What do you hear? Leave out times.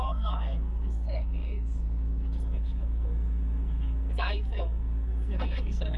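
McLaren 570S Spider's twin-turbocharged V8 running steadily with a low even drone at a crawl in traffic, heard from inside the open-top cabin, with voices talking over it.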